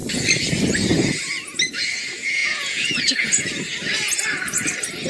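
African wild dogs twittering and squealing: a dense chorus of high-pitched chirps and short rising-and-falling squeaks. It starts over a low wind rumble that cuts off suddenly about one and a half seconds in.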